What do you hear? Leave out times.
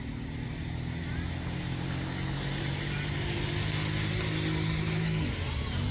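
A motor vehicle engine running.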